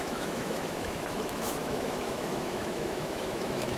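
Steady sound of running water, with a few faint taps.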